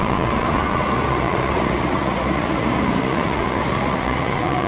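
Steady, dense outdoor city background noise, with a low rumble under it.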